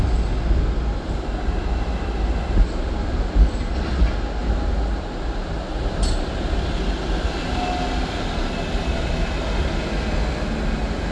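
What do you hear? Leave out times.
Hong Kong double-decker electric tram running along street track, heard on board.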